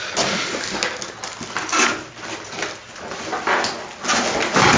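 Cardboard monitor box being pulled open: the flap and tear tab scrape, creak and rustle in uneven bursts, with a louder knock near the end.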